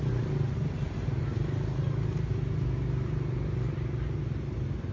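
An engine running steadily, a low even hum.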